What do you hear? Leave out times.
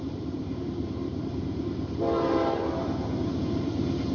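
Air horn of a Norfolk Southern GE D9-40CW lead locomotive sounding three blasts for a grade crossing.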